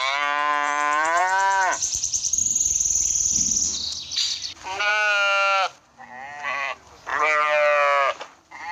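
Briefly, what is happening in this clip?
A sequence of animal calls.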